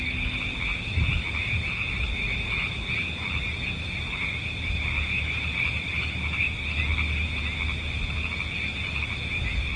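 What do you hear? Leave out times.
A chorus of tree frogs calling: many overlapping calls merge into a steady, high-pitched trilling drone that never breaks.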